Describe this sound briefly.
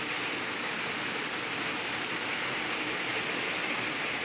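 Heavy rain pouring down steadily on banana plants and trees: a loud, even hiss that never lets up.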